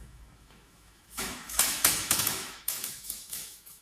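Plastic stretch-wrap film being handled and pulled by hand, making a quick run of crackling snaps that starts about one and a half seconds in.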